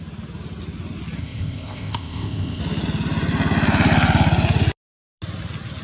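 An engine running with a low, even beat, growing steadily louder over about four seconds. It cuts off abruptly about five seconds in, returns briefly, and cuts off again.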